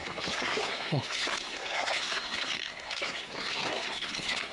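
Shallow river water splashing and sloshing as a hooked eel on a line is hauled out of it, with many short splashes over a steady rush of flowing water.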